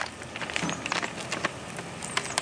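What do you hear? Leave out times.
A packet of ground flaxseed being handled and folded, with irregular crinkles and small taps.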